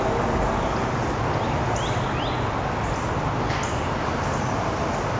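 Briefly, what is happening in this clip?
Small birds calling over a steady outdoor background hiss.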